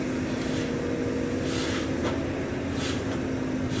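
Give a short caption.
Caterpillar 320D hydraulic excavator's diesel engine running steadily under digging load, its pitch wavering slightly as it works.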